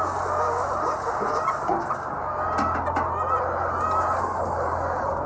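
A large flock of white laying hens clucking and calling at once, many overlapping voices with no single bird standing out. A sharp knock sounds about one and a half seconds in.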